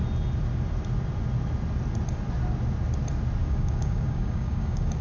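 Computer mouse button clicking about six times, each click a quick press-and-release pair of ticks, over a steady low hum.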